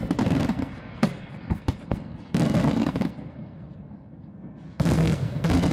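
Aerial firework shells bursting overhead: three loud volleys of bangs and crackling, at the start, near the middle and near the end, with single sharp cracks in between.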